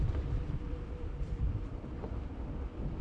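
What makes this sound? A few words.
wind noise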